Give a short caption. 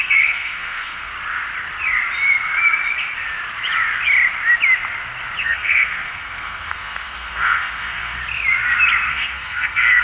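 Birds calling continuously, a dense mix of short chirps and harsher calls, some of them crow-like caws.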